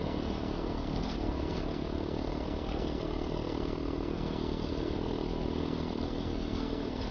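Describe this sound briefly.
Yamaha YZ450FX dirt bike's 450cc single-cylinder four-stroke engine running steadily under throttle while riding a trail.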